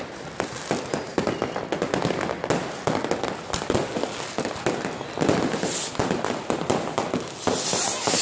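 Many fireworks and firecrackers going off at once, a dense, unbroken run of bangs and crackles. A high hiss rises over them briefly about five and a half seconds in and again for about a second near the end.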